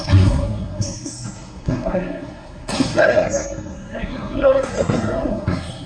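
A futsal ball being kicked and bouncing on a tiled sports court, several separate thuds, with players' shouts ringing in a large indoor hall.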